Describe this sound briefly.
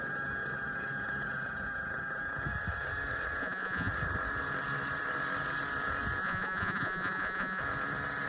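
Synergy N5C radio-controlled helicopter's OS 55HZR two-stroke nitro engine and rotor spooling up.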